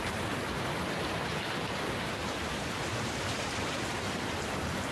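Steady rain falling, an even hiss with the patter of scattered drops.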